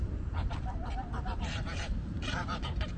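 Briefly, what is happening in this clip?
A flock of geese honking, many short overlapping calls in quick succession over a steady low outdoor rumble.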